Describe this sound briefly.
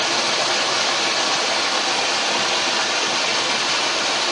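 Steady rushing of water from a small cascade pouring into a rock pool, an even sound with no breaks.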